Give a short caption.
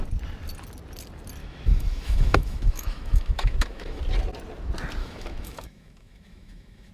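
A bunch of metal keys jangling on a lanyard while wind buffets the microphone, with a few sharp clacks along the way.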